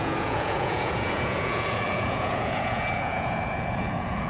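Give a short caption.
Boeing 767-300 twin-engine jet airliner on final approach, flying over low.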